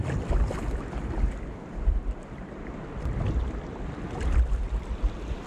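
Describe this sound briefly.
Sea surf washing in over a rocky shore, swelling a few times, with wind buffeting the microphone as a heavy low rumble.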